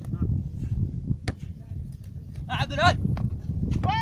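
A man's short shout or call about three seconds in, over a steady low rumbling background noise, with a sharp knock about halfway through.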